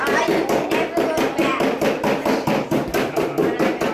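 Rapid, even tapping about seven times a second, with voices over it.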